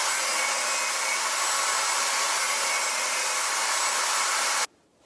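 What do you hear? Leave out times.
Table saw running with its blade spinning while a small wooden block is pushed through to cut a slot.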